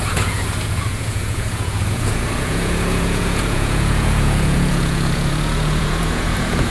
Fengjia Rd., Ruifang Dist., New Taipei City - in a small alley
Traffic Sound, in a small alley
Sony PCM D50+ Soundman OKM II
5 June, 14:30